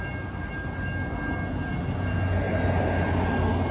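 Siemens S700 light rail test train approaching along the track, its rumble growing louder from about two and a half seconds in.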